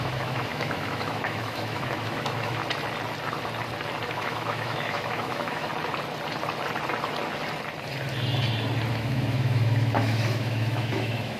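Spicy mutton gravy boiling in a pan, a steady crackling bubble. A low hum swells about eight seconds in, and a few knocks near the end come as the gravy is stirred with a wooden spatula.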